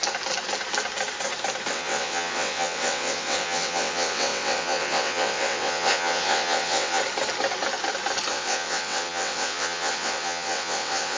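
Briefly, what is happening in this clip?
Wilesco D22 model steam engine running with a fast, even chuff of exhaust steam.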